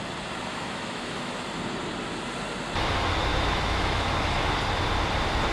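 Steady industrial background noise of a truck assembly hall: a dense hiss and low rumble with no distinct knocks or tool strokes. It jumps louder about two and a half seconds in, and a faint steady high whine comes in with it.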